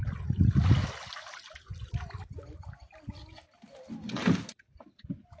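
Water splashing and sloshing as a plastic fish trap is hauled up out of shallow water and onto a wooden boat, loudest in the first two seconds, with another sharp splash about four and a half seconds in.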